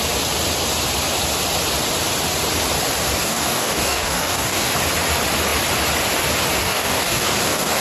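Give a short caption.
Water pouring down a small rock waterfall into a pool: a steady, even rushing splash.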